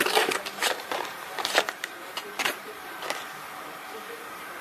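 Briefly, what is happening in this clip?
Paper and plastic packaging rustling and crinkling as a hand rummages through a cardboard delivery box.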